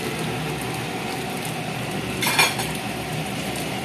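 Fish frying in hot oil in a frying pan, a steady sizzle, with a short clink of metal kitchenware about two and a half seconds in.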